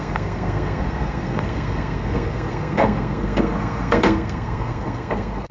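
Hand-fitting of a microwave oven's plastic door-release lever into its latch assembly: a few sharp plastic clicks and knocks about halfway through, including a close pair just after that, over a steady low hum.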